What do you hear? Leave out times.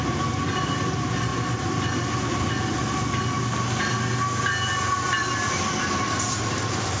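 Freight train led by a GE Evolution-series (GEVO) diesel locomotive approaching and passing.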